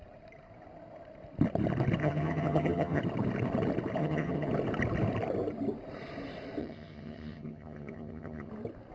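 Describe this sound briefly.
Scuba diver breathing through a regulator underwater.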